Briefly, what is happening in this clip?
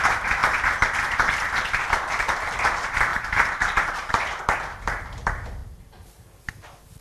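An audience applauding.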